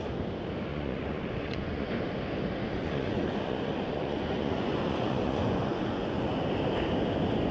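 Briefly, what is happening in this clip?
Ocean surf breaking and washing up the beach in shallow water, a steady rushing that swells and eases slowly, with wind buffeting the microphone.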